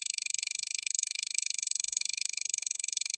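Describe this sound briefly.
Steady high-pitched hiss with faint steady whining tones, unchanging throughout.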